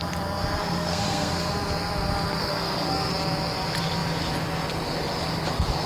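DJI Phantom 3 Professional quadcopter's motors and propellers buzzing steadily and faintly, a thin insect-like whine of several steady tones, as it flies a fast run under full stick. A small brief knock near the end.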